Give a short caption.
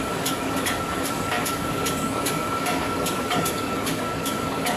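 Round dishwasher-tablet pressing and pillow-bag packing line running: a steady machine hum with fast, evenly repeating clicks and a thin steady high tone.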